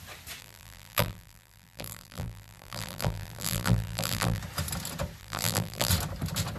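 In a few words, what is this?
ratchet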